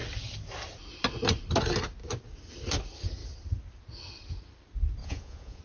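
Small metal clicks and knocks from handling and fitting parts of a 711 gear shifter assembly. One sharp click about three seconds in is the loudest.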